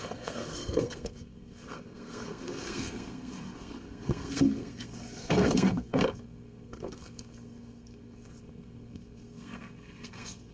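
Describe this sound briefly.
Cardboard box being opened by hand: flaps scraping and rustling.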